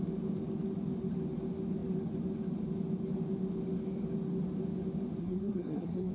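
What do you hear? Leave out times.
Steady cabin noise inside an Airbus A320-214, its two CFM56-5B engines running at an even power with a constant hum and a steady mid-pitched tone above it.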